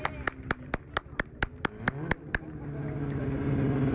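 Hand clapping close to the microphone, about a dozen claps at roughly four a second, stopping about two and a half seconds in. A motorcycle engine runs underneath and grows louder after the clapping ends.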